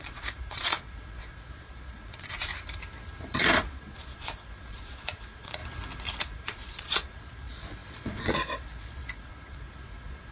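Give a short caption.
Scissors snipping through folded printer paper in short, scattered cuts, with soft rustling of the paper being handled and folded between them.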